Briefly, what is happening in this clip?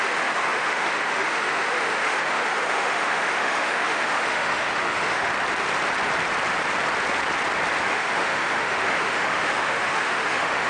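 Large concert-hall audience applauding: dense, steady clapping that keeps up without a break.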